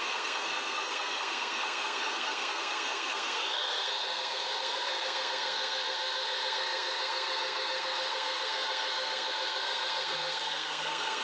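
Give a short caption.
Radio-controlled mobile crane winching up an overturned model concrete mixer truck.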